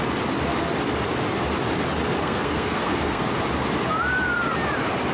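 Rain falling steadily, an even hiss with no break. A short rising-and-falling whistled call sounds over it about three and a half seconds in.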